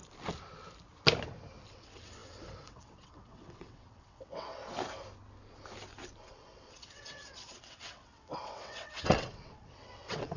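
Knife cutting a young lamb carcass on a plastic cutting board as a shoulder is separated: quiet slicing and rubbing, with a few sharp knocks, the loudest about nine seconds in.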